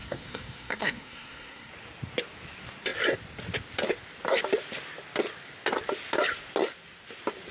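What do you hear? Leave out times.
Steel ladle scraping and clinking against an aluminium pot in irregular strokes, stirring a scrambled egg fry over a faint sizzle.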